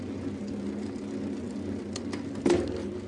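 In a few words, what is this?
background noise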